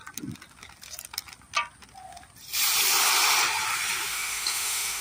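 Water poured from a steel bucket into a hot pot of fried chicken masala, hissing and sizzling as it hits the hot oil. The hiss starts suddenly a little over halfway through, is loudest for about a second, then slowly eases off. A few faint clicks come before it.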